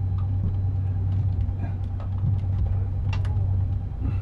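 Boat's electric drive motor humming steadily, with scattered light clicks and ticks, a couple of sharper ones a little past the middle.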